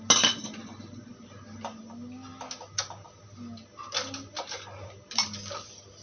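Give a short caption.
Bamboo bird cage being taken apart by hand at its base: a string of sharp clicks, clinks and knocks as parts are worked loose.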